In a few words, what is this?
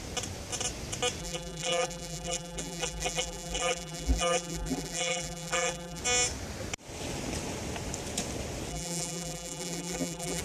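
metal detector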